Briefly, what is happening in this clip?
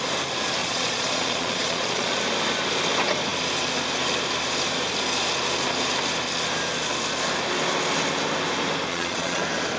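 Caterpillar 325C crawler excavator's diesel engine and hydraulics running steadily as it digs, swings and loads a bucket of fly ash into an articulated dump truck, with the dump truck's engine running alongside. A few short knocks stand out.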